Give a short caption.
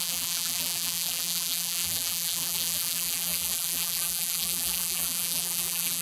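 Walk-behind concrete slab saw running steadily on wet pavement: a constant low engine drone under a loud, even hiss.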